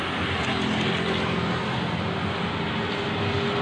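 A motor vehicle engine running steadily, with a faint steady hum underneath.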